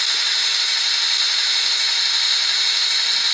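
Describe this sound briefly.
DCC sound decoder in a Bachmann Class 57 OO-gauge model locomotive, playing Class 57 diesel engine sound through its small on-board speaker as the model runs along the track.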